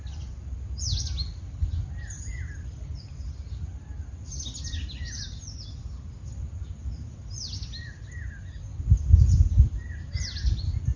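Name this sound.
birds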